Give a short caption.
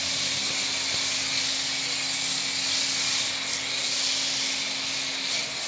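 Pressure washer gun spraying a car with a steady hiss over the hum of its pump.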